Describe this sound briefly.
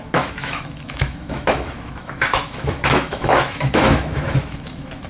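A 2014-15 Upper Deck Black Diamond hockey card box being cut open and emptied: shrink-wrap and foil packs crinkle and rustle, and cardboard and packs click against a glass counter in many short, irregular bursts.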